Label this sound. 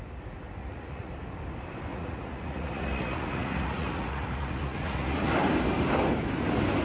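jet airliner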